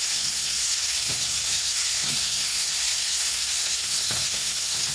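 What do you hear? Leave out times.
Cubes of raw pork sizzling in hot rendered bacon and pork fat in a tagine.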